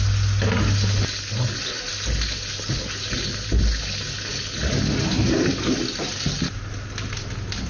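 Food sizzling as it fries in a pan, with a knife cutting and knocking on a wooden chopping board; the loudest knock comes about three and a half seconds in.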